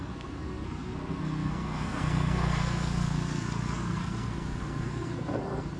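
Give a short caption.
Street ambience with a steady low rumble of traffic.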